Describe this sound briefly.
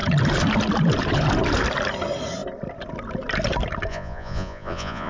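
A scuba diver breathing underwater through an Atomic regulator.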